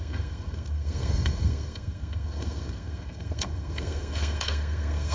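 Soft rustling of a layout blind's fabric cover and a few faint clicks of its metal door frame and locking pin being fitted, over a steady low hum.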